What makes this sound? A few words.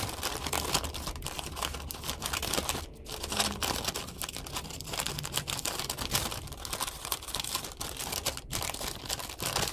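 woodworking hand tool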